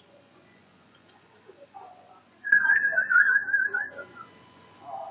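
A person whistling a high, wavering note, starting about two and a half seconds in and lasting about a second and a half.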